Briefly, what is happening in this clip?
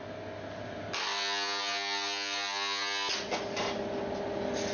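Handheld electric spray gun misting egg wash onto unbaked viennoiserie before baking.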